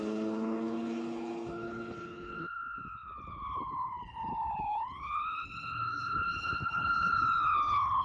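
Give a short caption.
Motorcycles riding past one after another, their engines rising and falling in pitch as each goes by, over a deep rumble.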